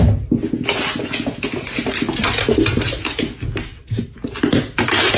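Two cats scuffling and wrestling on a wooden floor: a rapid, irregular run of knocks, thuds and scrapes.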